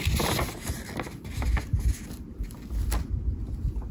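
Iron-on transfer's carrier sheet being peeled back off a fabric garment: an uneven rustle and crackle of the sheet lifting, with scattered small clicks and low handling bumps.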